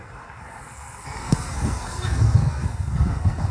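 Outdoor five-a-side soccer match sounds: faint distant calls from players, a single thump about one and a half seconds in, then rumbling wind and handling noise on the phone microphone that grows louder as play moves on.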